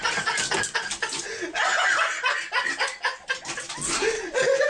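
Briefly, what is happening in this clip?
A person laughing in short, repeated bursts off camera, with light knocks and rattles of plastic bottles as the cat paws through a toiletry caddy.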